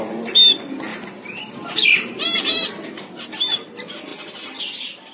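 Zebra finches calling: short, sharp calls, with a quick run of several about halfway through, over light rustling, fading out at the end.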